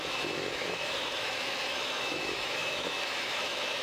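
Electric hand mixer running steadily at a lowered speed, its two beaters whirring through thick egg, oil and sugar batter in a stainless steel bowl. The motor gives a steady high whine over the whirr.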